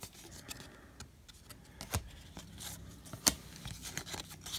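Baseball cards being thumbed through by hand, sliding and flicking against one another: faint scattered rustles and clicks, the sharpest about three and a half seconds in.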